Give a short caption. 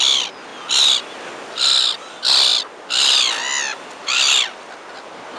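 Gulls calling, black-headed gulls among them.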